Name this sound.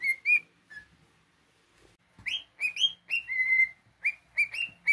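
cockatiel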